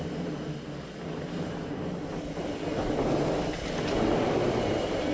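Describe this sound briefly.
Mountain bike riding along a dirt trail.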